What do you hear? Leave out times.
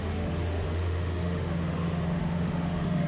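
Bass boat's outboard motor running at speed.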